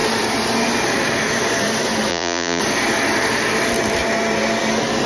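Shark upright vacuum cleaner running steadily while it is pushed over carpet.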